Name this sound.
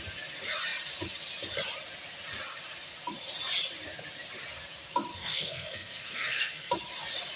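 frying meat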